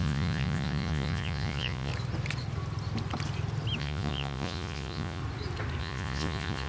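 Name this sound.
duckling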